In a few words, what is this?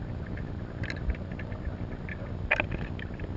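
underwater camera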